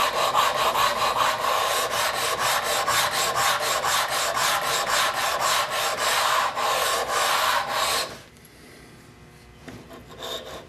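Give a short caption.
Cast-iron block plane rubbed briskly back and forth on its side across wet/dry abrasive paper, a fast even rasping of metal on grit, dressing and flattening the plane's sides.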